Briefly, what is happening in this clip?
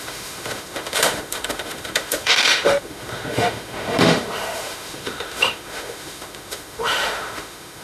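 Screwdriver working at stuck bracket screws on a car cassette head unit: irregular clicks, small knocks and scrapes of metal tool on metal.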